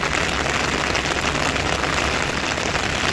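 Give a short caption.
Heavy rain falling steadily on a wet road and on vehicles, a dense, even hiss with no let-up.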